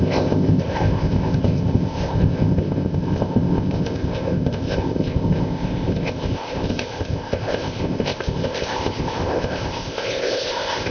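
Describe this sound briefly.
Small outrigger boat's engine running steadily under wind and sea noise.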